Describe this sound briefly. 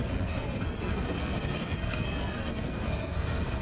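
Union Pacific double-stack container train rolling past steadily: a continuous rumble of steel wheels on rail, with a steady high wheel squeal over it.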